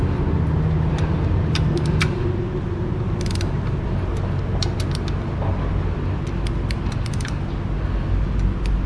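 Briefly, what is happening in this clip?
Hand tools working on an engine under rebuild: a ratchet wrench and metal tools make irregular clicks and clinks as a part is turned clockwise by hand, with a steady low hum underneath.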